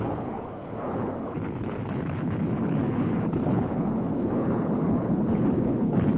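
Dynamite rock blast in a canyon: a long, continuous rumble of the explosion and tumbling rock, with no sharp bang, slowly building and loudest near the end.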